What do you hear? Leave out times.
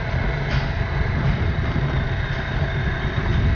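Remote-control car driving over a concrete barn floor: its electric motor whining steadily over a rumble from the wheels, with scattered sharp knocks from bumps.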